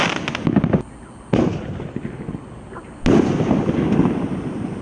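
Phantom Fireworks G-498 Neon Blaze aerial firework shooting and bursting. It opens with a crackling hiss of falling stars, then a quick cluster of sharp pops just under a second in, a bang about one and a half seconds in, and the loudest bang a little over three seconds in, followed by more crackling.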